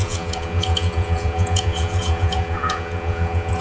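Bristle brush scrubbing the metal slide of a Walther .22 pistol with light pressure: a run of short scratchy strokes over a steady low hum.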